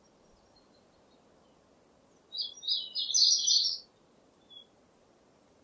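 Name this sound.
bird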